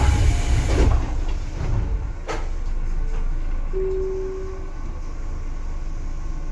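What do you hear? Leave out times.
Tobu 9000 series electric train underfloor equipment.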